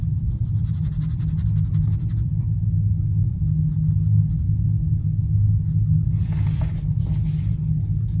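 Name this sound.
paintbrush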